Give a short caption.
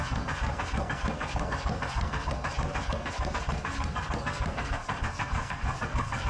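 Power hammer pounding hot iron in a fast, even run of metallic blows, the ram striking a handled top tool held on the red-hot bar.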